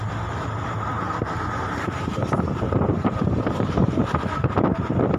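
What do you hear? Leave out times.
Steady rumble and hum of a moving bus, heard from inside the cabin.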